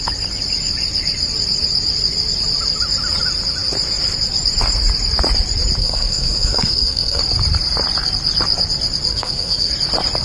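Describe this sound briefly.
Steady, high-pitched chorus of insects trilling without a break.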